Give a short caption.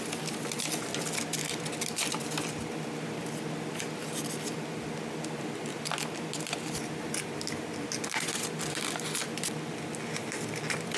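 Sheet of paper handled and folded by hand along its creases.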